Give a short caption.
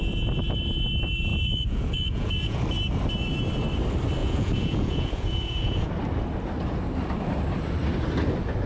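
A motorcycle running on the move, with steady engine, road and wind noise.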